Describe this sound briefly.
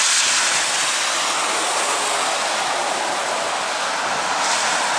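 Traffic on a rain-soaked highway.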